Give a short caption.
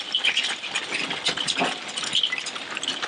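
Chunks of lump charcoal pouring from a paper bag and clattering into the metal charcoal ring of a Weber Smokey Mountain smoker: a continuous run of knocks and rattles.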